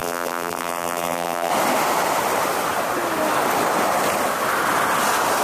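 Steady wash of surf breaking on a sandy beach, mixed with wind on the microphone.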